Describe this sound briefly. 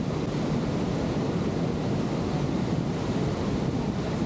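Steady roar of Niagara Falls' rushing water, with wind buffeting the microphone underneath.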